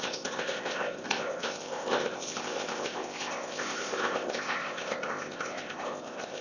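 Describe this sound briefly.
Petrol gushing and splashing into a plastic tub as it is pumped out of a vehicle fuel tank, over the steady whirr of a battery-powered pump.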